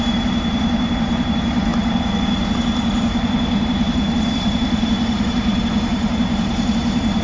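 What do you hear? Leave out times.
Locomotive standing with its engine or equipment running: a steady low hum with a thin high whine over it.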